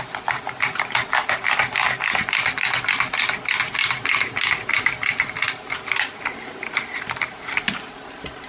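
Ratchet screwdriver clicking at about four clicks a second as it drives a screw into the charger's plastic case. The clicking stops about two-thirds of the way in, with a few stray clicks after.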